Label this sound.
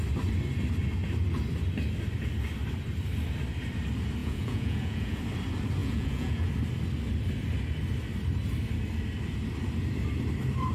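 freight train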